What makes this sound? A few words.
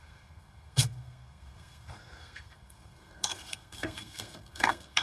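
spoon stirring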